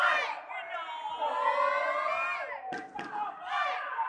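Crowd of spectators shouting and cheering, with many voices overlapping, and two sharp smacks a little after three seconds in.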